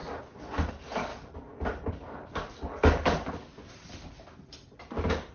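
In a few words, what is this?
car seat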